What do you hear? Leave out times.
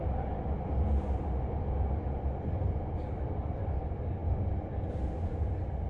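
Hankyu 6300-series electric train running along the track, heard from inside the car: a steady rumble of wheels and running gear.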